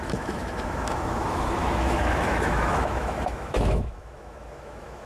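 Road traffic passing on a highway overpass: a broad rush of tyre and engine noise that swells, then drops away about four seconds in, just after a brief loud thump.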